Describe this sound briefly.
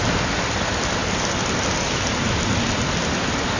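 Heavy thunderstorm rain pouring steadily onto pavement and lawns.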